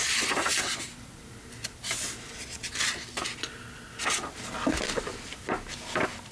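Paper pages of a 1955 Reader's Digest Condensed Books hardcover being turned: a longer rustle of paper at the start, then a string of short page flicks and soft knocks as the book is handled.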